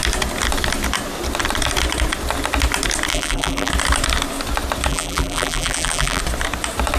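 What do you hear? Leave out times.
Rakk Lam Ang Lite mechanical keyboard with stock Outemu Red linear switches being typed on fast, a dense run of key clacks in quick bursts with short pauses. The board carries a tempest mod, PE foam, a plumber's mod and clipped, lubed stock stabilizers, which shape its sound.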